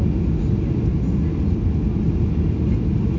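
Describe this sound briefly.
Steady low rumble of a Boeing 737-800 in flight, heard inside the passenger cabin: engine and airflow noise.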